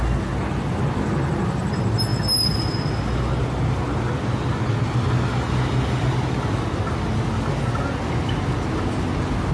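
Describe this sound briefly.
Steady rumble of road traffic going past.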